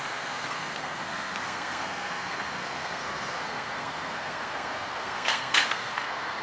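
Steady city traffic noise from cars and buses on a boulevard and an elevated expressway. Two sharp clacks come close together about five and a half seconds in.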